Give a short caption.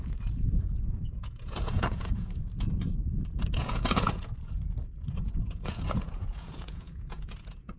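Long-handled shovel scraping and digging through dry, stony soil, with stones knocking and clinking against each other in irregular strokes.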